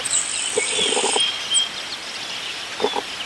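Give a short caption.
Forest-floor handling sounds while porcini mushrooms are picked.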